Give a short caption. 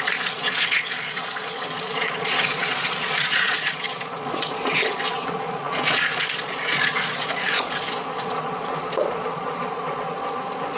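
Twin-shaft shredder running over a steady motor hum.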